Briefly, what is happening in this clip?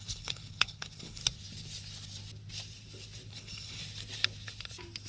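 A hand tool working the mounting bolts of an ATV starter: scattered metal clicks and taps, with gloved hands brushing against the parts. A steady low hum runs underneath.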